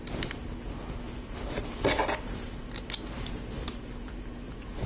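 LEGO plastic bricks clicking and clattering as they are handled and pressed together, in scattered sharp clicks with a louder clatter about two seconds in.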